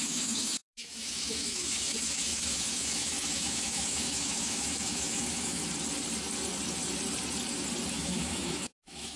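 Oil sizzling steadily in a kadai as potato pieces and chopped tomato fry. The sound cuts out abruptly twice for a moment, about half a second in and near the end.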